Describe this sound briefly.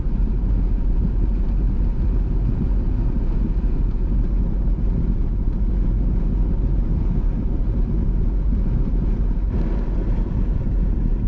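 Pickup truck cruising at highway speed, heard from inside the cab: a steady, loud, low rumble of road and engine noise.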